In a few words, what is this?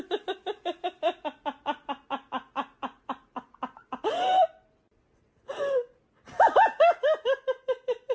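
laughter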